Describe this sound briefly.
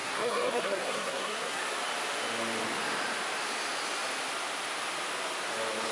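Steady hiss of background noise.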